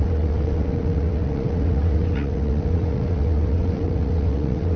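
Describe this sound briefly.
A boat's engine running steadily, heard from aboard: a constant drone with one steady mid-pitched tone over a low, evenly pulsing throb.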